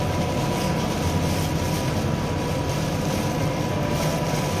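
Steady machine hum with a faint, even high whine and no distinct handling sounds: equipment running in a workshop.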